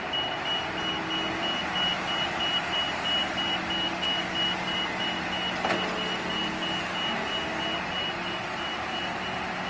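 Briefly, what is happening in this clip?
Diesel engines of Volvo excavators and tipper trucks running steadily on an earthworks site.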